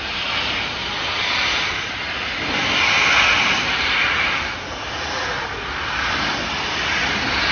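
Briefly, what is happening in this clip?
BR Standard Class 4 4-6-0 steam locomotive No. 75069 moving off slowly with its cylinder drain cocks open.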